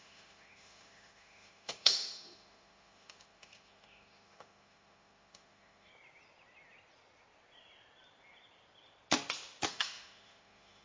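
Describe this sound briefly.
Air rifles firing: a handful of short, sharp pellet shots.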